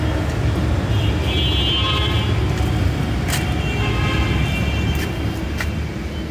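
Distant road traffic: a steady low rumble, with faint horn-like tones about one and a half seconds in and again about three and a half seconds in, and a few light clicks.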